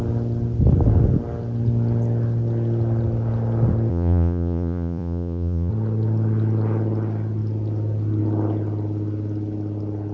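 Extra 300 aerobatic plane's Lycoming six-cylinder engine and propeller droning steadily overhead, the pitch shifting a little near the end as it manoeuvres. Wind buffets the microphone about a second in.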